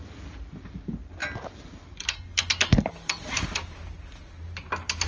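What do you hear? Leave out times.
Ratchet of a torque wrench clicking in short runs as head bolts on a Kohler K321 cylinder head are tightened down over a new head gasket.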